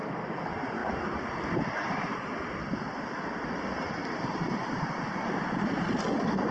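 Street noise with wind buffeting the microphone and cars driving past, growing a little louder near the end.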